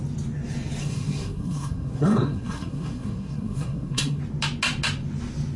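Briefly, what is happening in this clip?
Eating sounds from cold buckwheat noodles (naengmomil) eaten with chopsticks from a bowl: slurping and chewing.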